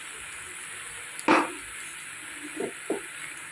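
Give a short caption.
A cooking spoon knocking against a kadai of pasta as spices are added and stirred in.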